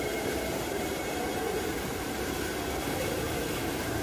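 A power tool running steadily with a continuous whir.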